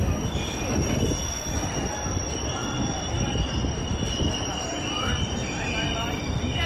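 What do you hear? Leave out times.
Indian Railways express train coaches rolling past, wheels squealing on the rails in several high, wavering tones over a steady low rumble.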